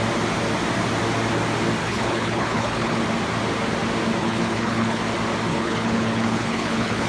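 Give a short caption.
A New York City Subway train standing in the station with its doors open: a steady hum from its air-conditioning and auxiliary equipment, with a few low steady tones under an even rushing noise.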